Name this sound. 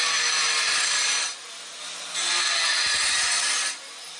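angle grinder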